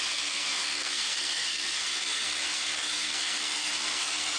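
Two Milwaukee M18 Fuel cordless impact drivers, a Gen 4 and a Gen 3, hammering at full speed together as they drive 8-inch screws down through stacked 4x4 cedar. The sound is one loud, steady, dense rattle that does not let up.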